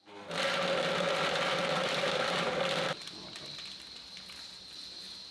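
Electric blender motor running for about two and a half seconds, then cutting off abruptly, blending dates into a paste.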